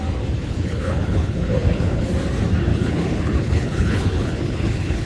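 Double-stack intermodal freight train rolling past: the steel wheels of its container well cars running on the rails make a steady, loud rumble.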